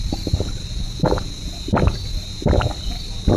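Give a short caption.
A man gulping water from a glass in about four swallows.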